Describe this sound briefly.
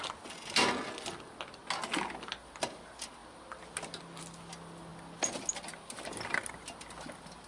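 Irregular light clicks, taps and a jangle of keys as the ignition is tried on a zero-turn lawnmower. The starter never cranks: the replacement starter solenoid is not grounded, so it does not engage.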